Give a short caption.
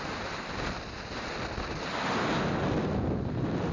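Wind buffeting the camera microphone: a loud, steady rushing noise that swells and eases in gusts.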